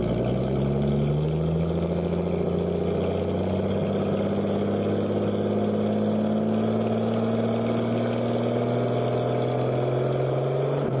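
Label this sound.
truck exhaust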